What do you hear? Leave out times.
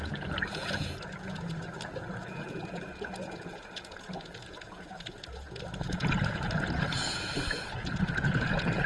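Scuba diver's regulator breathing underwater: gurgling exhaled bubbles that swell in three long spells, with quieter stretches and short hisses between.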